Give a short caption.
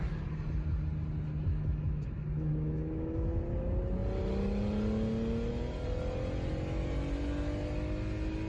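A BMW 335is's 3.0-litre N54 straight-six, converted to a Precision 6266 single turbo, heard from inside the cabin. It runs at a steady cruise.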